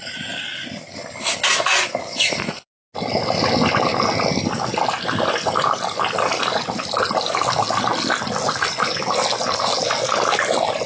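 Thin chicken-and-potato curry boiling in an open metal pan: a steady crackle of bubbles bursting at the surface. A knock about one and a half seconds in, and a brief dropout just after.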